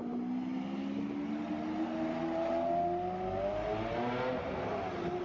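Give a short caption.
Lamborghini Aventador SV Roadster's V12 engine accelerating.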